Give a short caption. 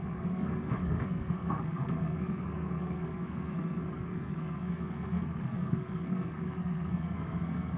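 Tata Hitachi crawler excavator's diesel engine running steadily as it digs.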